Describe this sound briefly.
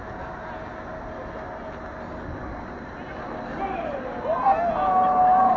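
Indistinct chatter of a group of people with cars passing on a street.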